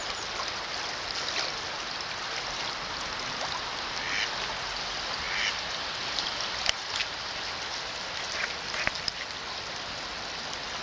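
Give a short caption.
Ducks quacking now and then over the steady rush of a swollen, fast-flowing river.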